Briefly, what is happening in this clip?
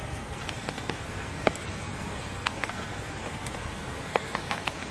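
Light clicks and taps of chopsticks and hands handling a metal bowl of somen noodles.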